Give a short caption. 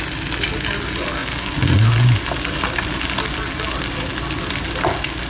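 Slices of Spam frying in a nonstick pan: a steady sizzle with scattered sharp pops of spitting fat.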